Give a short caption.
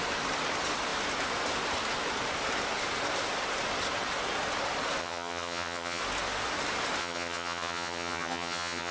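Steady, heavy rainfall in a rain storm.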